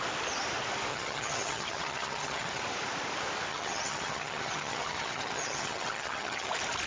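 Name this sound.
river water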